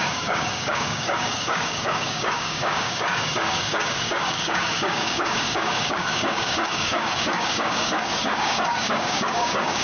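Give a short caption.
Walt Disney World Railroad steam locomotive working under way.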